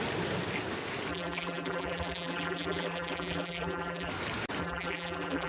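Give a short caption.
Choppy, wind-driven lake water splashing and lapping against floating docks and boat hulls: a steady rushing, spattering noise.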